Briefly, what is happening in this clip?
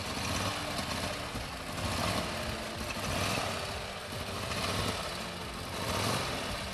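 Vintage racing car's JAP engine running.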